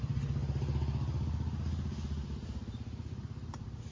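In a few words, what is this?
motorcycle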